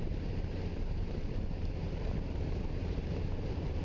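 BMW touring motorcycle cruising steadily in fifth gear at about 3000 rpm, around 70 km/h: a constant low engine drone mixed with wind rush over the rider's helmet.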